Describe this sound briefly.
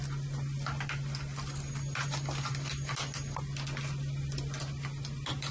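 Small plastic clicks and taps, scattered irregularly, as two overcurrent trip switches are handled and pushed down into a circuit breaker's plastic accessory tray until they lock in place. A steady low hum runs underneath.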